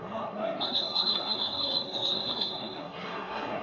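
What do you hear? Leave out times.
Basketball game in a gym: voices of players and spectators echoing through the hall over a basketball bouncing and short sharp squeaks and knocks.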